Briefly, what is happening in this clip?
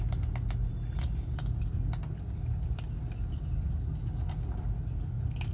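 Two cats crunching dry kibble.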